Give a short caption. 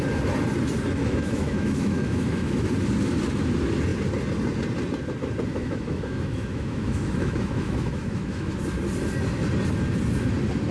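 BNSF double-stack intermodal container train rolling past: a steady rumble of steel wheels on rail with rapid clickety-clack over the rail joints.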